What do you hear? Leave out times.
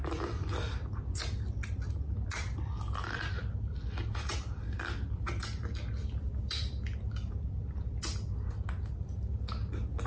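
Close-miked biting and chewing of boiled corn on the cob, with many short, crisp, irregular clicks and wet mouth sounds.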